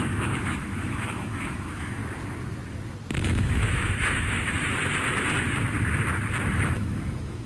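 Wind buffeting the microphone: a loud, continuous rushing rumble with no distinct shots. It jumps louder about three seconds in.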